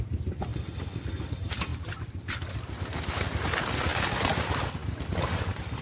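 Water hyacinth leaves rustling and shallow muddy water sloshing as hands rummage through the plants, busiest in the middle.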